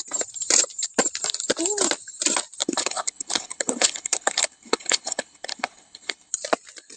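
A child crunching a crisp snack close up, with its packet crinkling: a quick, irregular run of sharp crunches and crackles.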